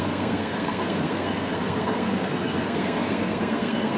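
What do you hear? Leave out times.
Tea-processing machinery running in a tea factory: a loud, steady mechanical hum and rumble with a faint steady high tone over it.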